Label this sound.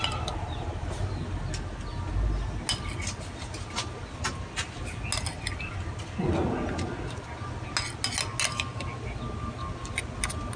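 spoon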